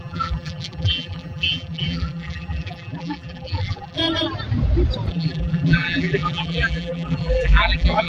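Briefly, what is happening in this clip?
Busy street traffic heard from a moving open-sided rickshaw: engine and road rumble throughout, short horn toots, and people's voices nearby.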